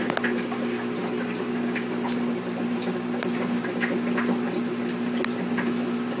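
Steady low hum of an aquarium air pump driving a sponge filter, with scattered faint ticks and a few sharp clicks, the loudest about five seconds in.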